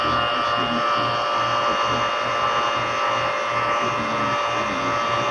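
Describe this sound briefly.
Electric heat gun running steadily.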